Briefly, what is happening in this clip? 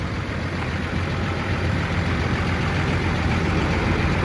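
Cummins ISB 6.7L turbo diesel engine of a Ford F750 truck idling steadily.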